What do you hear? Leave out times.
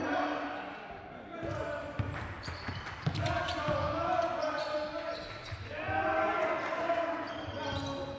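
A basketball bouncing on a hardwood gym floor during play, with players' indistinct voices calling out, all carried on the reverberation of a large gymnasium.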